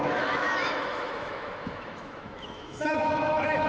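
A group of children shouting and cheering together in an echoing sports hall. The shouting is loud at first, dies down through the middle and rises sharply again about three seconds in.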